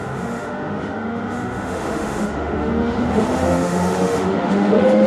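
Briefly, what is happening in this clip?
Electric multiple-unit train pulling away from a station, heard from inside the carriage: a steady electrical hum gives way to a whine that rises in pitch as it gathers speed. The running noise grows louder throughout.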